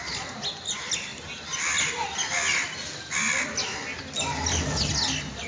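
House sparrows chirping: a flock giving many short, quick chirps that overlap throughout.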